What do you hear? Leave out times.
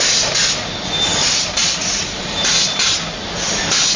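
Automatic cupcake and muffin production line running.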